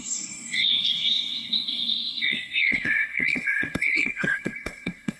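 Birds chirping and whistling with short calls that glide up and down, the film's morning ambience. About halfway in, a steady run of quick footfalls joins them, about four or five a second, the pace of jogging feet.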